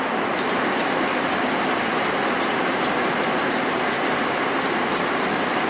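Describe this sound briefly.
Steady rain falling, an even hiss of drops with faint individual drop ticks over it.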